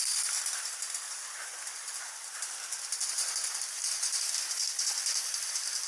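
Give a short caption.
Skis sliding and scraping over snow in a drag-lift track while being towed uphill: a steady high hiss with a dense crackle and a few louder swells.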